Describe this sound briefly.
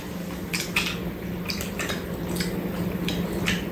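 Close-up eating sounds: chewing and the handling and tearing of soft tortilla burritos, with scattered small clicks and smacks over a steady low hum.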